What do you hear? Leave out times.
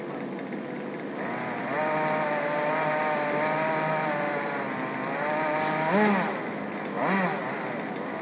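Small two-stroke petrol engine of a 1/5-scale MCD X4 RC rally car, revving up and down repeatedly as it is driven round the ice track.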